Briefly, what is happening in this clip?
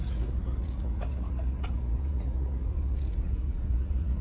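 Steady low rumble of a canal tour boat's engine running at cruising speed, with a few light clicks and faint voices over it.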